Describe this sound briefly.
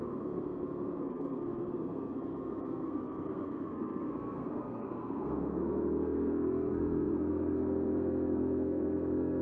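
Honda Forza 350 scooter's single-cylinder engine running under way, heard from the rider's seat.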